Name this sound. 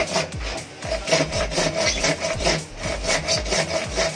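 handsaw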